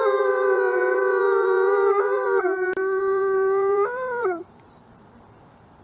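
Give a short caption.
Gray wolves howling in chorus.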